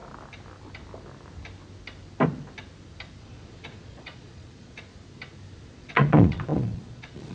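A clock ticking steadily, about two ticks a second, faint in a quiet room. There is a soft knock about two seconds in, and a louder clunk and rattle of a wooden door being shut near the end.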